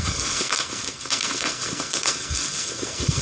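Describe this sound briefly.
Bubble wrap and plastic wrapping crinkling and crackling as gloved hands peel it off a cardboard box, with sharp crackles and a few dull thumps of the box being handled on a wooden table.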